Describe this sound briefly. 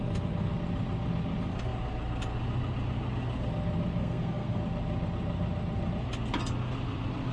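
Tractor engine running at low revs while the tractor is manoeuvred into position, with a couple of sharp metallic knocks.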